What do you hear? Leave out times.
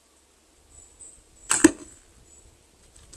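A wooden longbow of about 45 to 48 pounds being shot at a target 6 meters away. Each shot is a single sharp crack.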